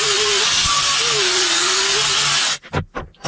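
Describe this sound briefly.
Angle grinder cutting through steel flat bar in two long passes, its pitch wavering under load.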